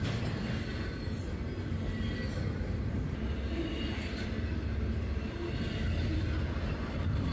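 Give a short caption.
Double-stack container train rolling past close by: a steady, loud rumble and clatter of wheels on the rails.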